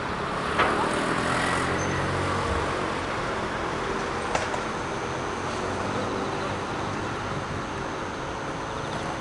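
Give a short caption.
Road traffic on a city street at night: a steady hum of cars.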